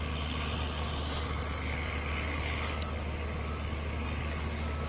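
Steady low rumble with a faint even hiss of outdoor background noise, and a few faint ticks.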